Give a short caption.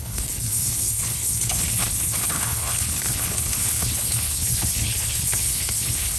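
Ribeye steaks sizzling on hot grill grates as they sear.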